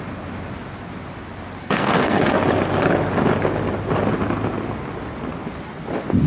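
Thunder: a sudden sharp crack about one and a half seconds in that rumbles on and dies away over a couple of seconds, then a second loud clap near the end, over the steady hiss of heavy rain.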